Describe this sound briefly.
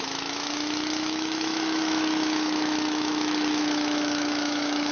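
Walk-behind lawn mower engine running while it picks up fallen leaves into its cloth catcher bag.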